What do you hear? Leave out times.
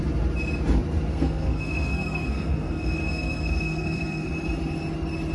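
Interior running noise of a JR 205 series 3100 electric commuter train: a steady rumble of wheels on rail with a low motor hum.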